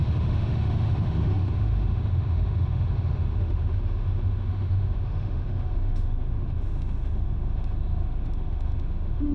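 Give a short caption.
Interior of an Isuzu Erga city bus: the diesel engine runs low and steady.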